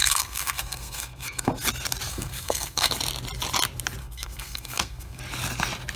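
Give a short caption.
Paper coin-roll wrapper being crinkled and torn open by hand.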